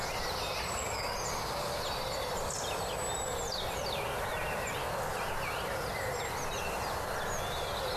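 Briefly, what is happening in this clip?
Dawn chorus: many birds singing and calling at once over a steady background hiss.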